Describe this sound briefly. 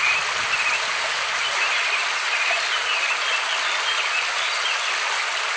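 Steady rush of running water, with faint high chirps now and then.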